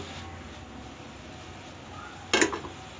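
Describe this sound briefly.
Metal spatula knocking against a stainless steel pan while stirring grated carrot in ghee.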